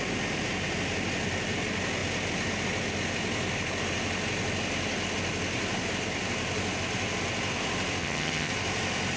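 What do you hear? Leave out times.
Boat engine droning steadily under way, with a steady rush of water and air noise over it.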